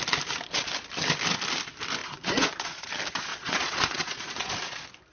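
Baking paper crinkling and rustling as it is peeled off a slab of soft butter, in irregular crackles that die away near the end.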